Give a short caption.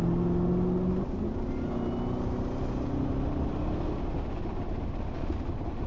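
Chevrolet Camaro ZL1 1LE's supercharged 6.2-litre V8 under hard acceleration on a racetrack.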